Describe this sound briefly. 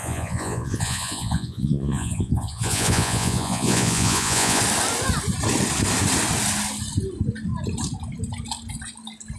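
Lake water sloshing and splashing in the broken cavity of a collapsed concrete pier.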